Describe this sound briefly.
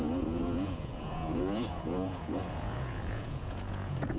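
Dirt bike engine (2015 Beta 250RR) revving up and down over and over as it is ridden along a rough trail, with scattered knocks and clatter from the bike over the ground.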